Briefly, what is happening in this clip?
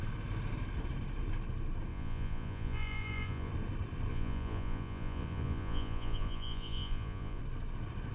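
Royal Enfield Bullet 500's single-cylinder engine running on the move, with wind rumbling on the microphone.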